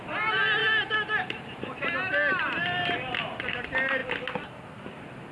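Players shouting loud, drawn-out calls across a baseball field during a play, with a few sharp short clicks mixed in during the second half of the calls.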